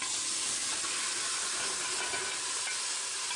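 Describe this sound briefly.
Pieces of seasoned chicken and sheep neck sizzling as they brown in hot olive oil in a tall stainless-steel stockpot.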